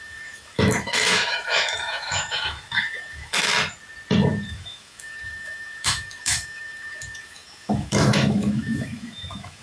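Plastic K'nex rods, connectors and gears clicking and snapping together in the hands, with knocks of parts handled against a wooden table. About nine sharp clicks and knocks, spaced unevenly.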